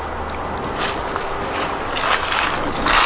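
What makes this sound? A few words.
footsteps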